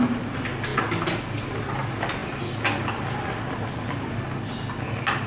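Plastic mustard-oil pouch crinkling and rustling as it is handled and opened by hand, with a few sharp clicks, the sharpest about five seconds in. A low steady hum sits underneath.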